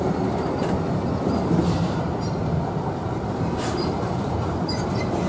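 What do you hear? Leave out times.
DE6400 diesel-electric shunting locomotive running steadily as it moves a rake of covered goods wagons, with a few sharp knocks from the wagons.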